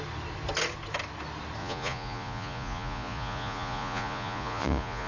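A 2013 Ram 1500 with the 5.7 Hemi failing to start: a few sharp clicks as the key is turned, with no cranking, the typical click of a starter that is not getting enough current from a weak battery reading 9.6 volts. A louder single knock near the end as the truck door shuts.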